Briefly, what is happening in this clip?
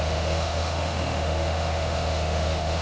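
STIHL 070 two-stroke chainsaw running steadily under load as it rips lengthwise through a coconut palm log, its engine pitch wavering slightly as the chain bites.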